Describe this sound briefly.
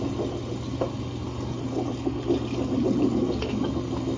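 Mouthwash being swished around in the mouth.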